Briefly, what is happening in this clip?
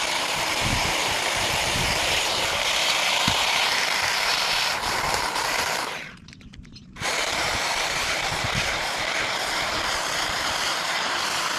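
Cordless Husqvarna hedge trimmer running as it cuts through a hedge: a steady buzzing chatter of the blades.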